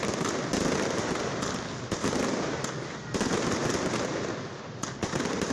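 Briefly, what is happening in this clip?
Aerial fireworks display: a dense, unbroken barrage of shells going off, with many sharp bangs and crackling.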